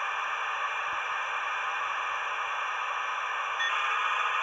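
U.S. Robotics 56K Faxmodem's speaker playing the dial-up handshake: a steady hiss of modem training noise while the two modems negotiate the connection. The hiss shifts slightly about four seconds in.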